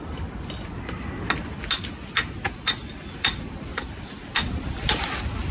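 Sharp taps of a walling hammer striking stone, about ten in a row, one roughly every half second, starting about one and a half seconds in.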